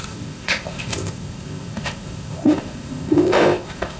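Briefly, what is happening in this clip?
A few separate clicks and knocks from handling a small ink bottle and its cap.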